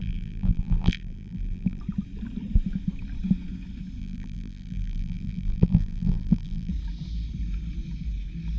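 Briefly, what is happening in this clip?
Muffled underwater sound: a steady low rumble of moving water with scattered clicks and knocks as a snorkeler digs by hand in the sandy bottom.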